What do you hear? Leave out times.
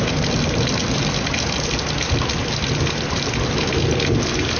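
Heavy rain pouring steadily on a city during a thunderstorm, with rolling thunder.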